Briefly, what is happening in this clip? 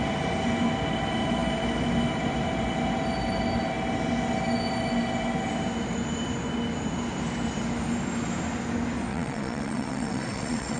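A 700 series Rail Star shinkansen trainset running slowly past the platform.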